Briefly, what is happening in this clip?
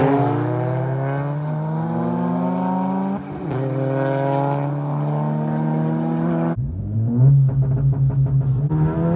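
Cars accelerating hard through the gears in street drag races. The engine note climbs in pitch and drops back at each upshift, over several short runs.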